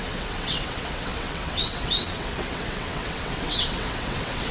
Bridport, Dorset, UK - Dawn Chorus 2
Later that morning - both recordings made for International Dawn Chorus Day